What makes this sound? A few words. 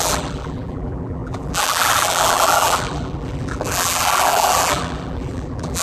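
plaster trowel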